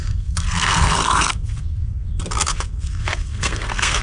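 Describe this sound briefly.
Steel brick trowel scraping and spreading sandy mortar on top of a brick pier.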